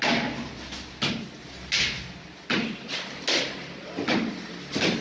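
Vertical form-fill-seal salt packing machine cycling, giving a sharp clank with a short ring about every three-quarters of a second as its sealing and cutting jaws close on the film, seven times.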